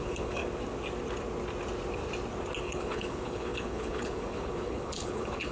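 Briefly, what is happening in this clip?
Close-up chewing of pizza: faint, soft chewing clicks at an uneven pace, over a faint steady hum.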